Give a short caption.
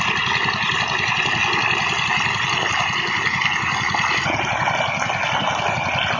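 Pumped water gushing out of the open end of a plastic irrigation pipe fed by a diesel pump set, splashing into a muddy field channel with a steady rushing sound.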